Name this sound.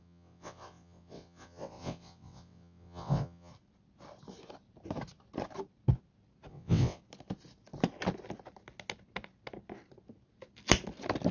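plastic packaging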